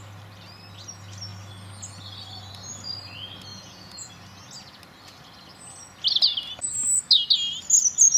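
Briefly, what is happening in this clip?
Garden birds chirping and calling throughout, high-pitched, with two spells of loud, close calls.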